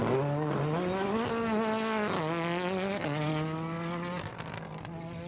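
Ford Fiesta R5 rally car's turbocharged four-cylinder engine accelerating hard past. Its pitch climbs through the revs, drops at two quick upshifts near the middle, then fades as the car pulls away.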